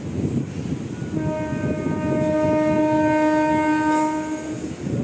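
Train horn sounding one long steady note for about three and a half seconds, starting about a second in, over the rumble and rattle of the moving train heard from on board.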